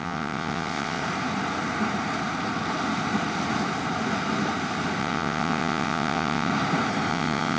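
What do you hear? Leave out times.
New Holland CX 7.90 combine harvester running while harvesting maize with an eight-row corn header: a steady mechanical drone with several whining tones.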